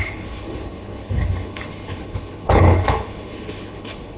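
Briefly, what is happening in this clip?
Wooden rolling pin rolling out naan dough on a floured wooden board.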